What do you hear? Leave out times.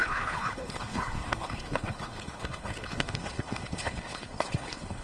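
Horses cantering on a sand arena, their hoofbeats soft and uneven.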